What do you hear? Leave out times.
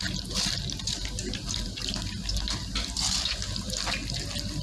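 Fingers squishing soaked tamarind pulp against a stainless steel mesh strainer: irregular wet squelches, with the strained pulp liquid dripping into the steel bowl below.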